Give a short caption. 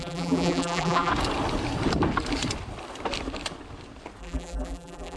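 Mountain bike descending a dirt singletrack: wind rushing over the GoPro microphone, tyres rolling on dirt, and the bike rattling and knocking over bumps.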